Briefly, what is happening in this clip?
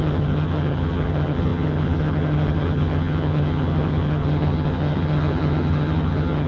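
Steady wind rush on the microphone mixed with the drone of a 150 cc Honda CG motorcycle cruising at a constant road speed, with no change in pace.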